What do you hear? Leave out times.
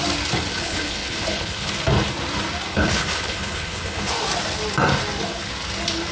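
Creamy spaghetti sauce simmering in a stainless steel pot on the hob, a faint steady sizzle.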